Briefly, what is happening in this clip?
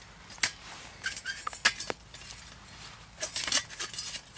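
Stainless-steel trivet and top ring of a wood gasifier camp stove being worked loose by gloved hands: scattered metallic clinks and scrapes in short clusters. The trivet is stiff and hard to get off.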